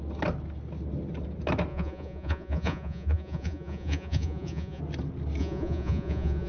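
Needle-nose pliers working a small part in a car's engine bay: a scatter of short, sharp metal clicks and taps over a steady low rumble.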